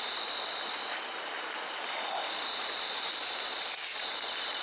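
Steady, high-pitched chorus of night insects such as crickets, over a constant hiss. A short hissing burst about four seconds in.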